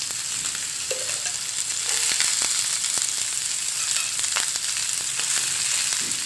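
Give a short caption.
Chopped onion and green chillies sizzling in hot oil in a frying pan as they sauté, stirred with a wooden spatula.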